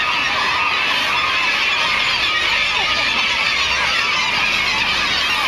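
A seabird colony calling from the cliffs: a dense, steady chorus of many overlapping high calls.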